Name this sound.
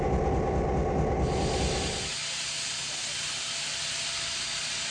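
steam locomotive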